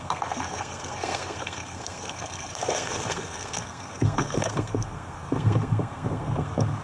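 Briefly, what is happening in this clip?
Plastic knocks, scrapes and rattles as a kayak's hatch gear is handled and a wheeled cart is fitted under the hull.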